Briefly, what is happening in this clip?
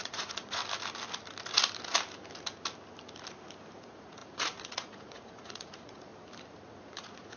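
5x5x5 V-Cube puzzle being turned by hand: its plastic layers click and clack in quick bursts of turns, with short pauses between bursts.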